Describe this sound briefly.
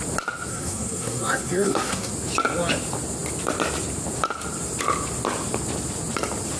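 Pickleball paddles striking a plastic ball in a doubles rally.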